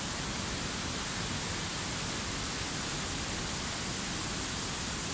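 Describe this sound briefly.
Tall waterfall falling into a rocky gorge: a steady, unbroken rush of water noise.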